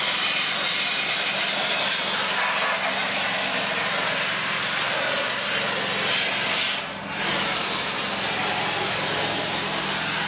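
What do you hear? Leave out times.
Dustless (wet abrasive) sandblaster nozzle blasting rust off a steel truck frame.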